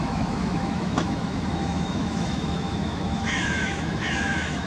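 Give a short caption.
BLS electric multiple unit running past on the tracks, its wheels and running gear giving a steady rumble.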